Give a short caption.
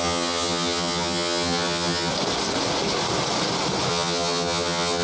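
Water hissing and spraying steadily from Gardena drip-irrigation emitters on a greenhouse supply line, running at full flow just after the water timer opened.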